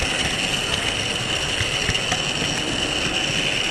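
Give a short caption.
Model railway locomotive's electric motor and gears running with a steady high whine as it travels, with occasional clicks from the wheels over rail joints and points.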